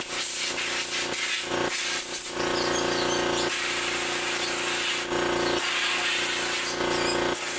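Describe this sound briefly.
Compressed air blowing through an air gun onto a car's air-conditioning condenser and oil cooler to clean them: a loud hiss in long bursts, with two short pauses.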